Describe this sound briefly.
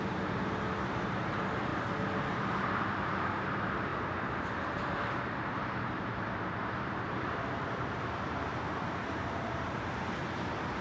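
Steady jet engine noise from an Embraer ERJ-195 touching down and rolling out on the runway.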